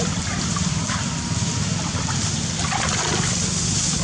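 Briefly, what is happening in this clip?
Shallow muddy water splashing and sloshing as two young macaques wrestle in it.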